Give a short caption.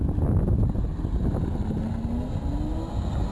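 Single-seat kart driving away.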